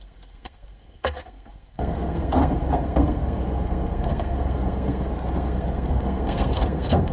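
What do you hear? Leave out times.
Metal hand tools handled with scattered clicks and a knock.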